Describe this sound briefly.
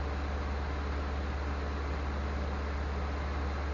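Luscombe 8A light airplane's engine and propeller droning steadily in flight, heard inside the small cabin: a low, even hum with hiss above it.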